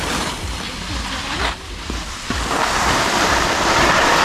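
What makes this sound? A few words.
skis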